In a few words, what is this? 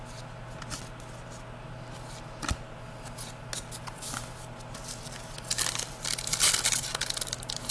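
foil wrapper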